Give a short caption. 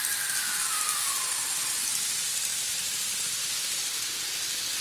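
N-gauge model electric train (Microace E231 series 1000) running on its track: a steady hissing whir of wheels and motor.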